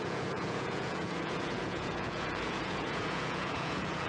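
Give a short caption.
Yamaha underbone motorcycle's small single-cylinder engine running under way.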